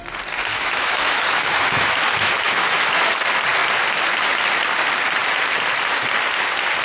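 Audience applause in a concert hall, starting right after the orchestra's last note dies away and building within about a second to steady, dense clapping.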